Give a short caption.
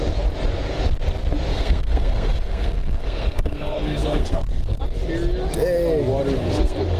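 A 2018 Jeep Wrangler Rubicon Unlimited's 3.6-litre six running as it drives a small demo track with its roof off: a steady low rumble with frequent knocks and rattles from the ride.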